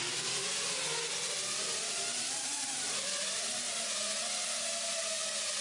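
Four ducted lift fans of a large RC model flying aircraft carrier running at high power: a loud, steady rushing whine whose pitch wavers a little as the model lifts off the floor and hovers.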